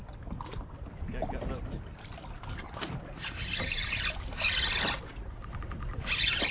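Wind rumbling on the microphone over a small boat on open water. There are three short hissing surges about halfway through and near the end, as of water splashing against the hull.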